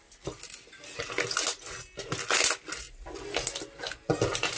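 Green slime full of small foam beads being squeezed and pressed by hand: irregular wet squelches and crackling clicks, the loudest burst about two and a half seconds in.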